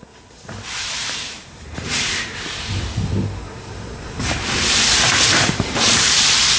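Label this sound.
towel wiping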